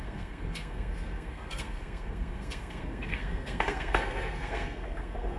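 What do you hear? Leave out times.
Steady low machinery hum and rumble from the berthed ferry Ogasawara Maru, with a few scattered knocks and clanks.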